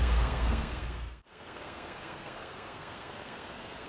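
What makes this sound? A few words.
ambience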